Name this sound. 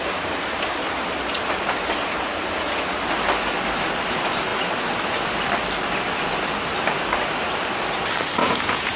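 rain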